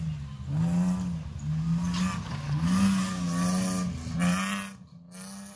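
A BMW 7 Series rally car driving past on a dirt course, its engine revving up and down several times as the throttle is worked, then fading away near the end.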